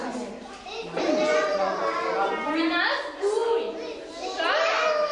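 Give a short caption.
Young children's voices talking and calling out, several at once.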